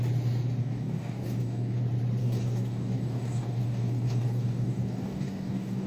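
A steady low mechanical hum over a bed of even noise, with a few faint ticks.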